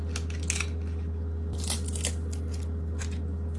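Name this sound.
crisp sheets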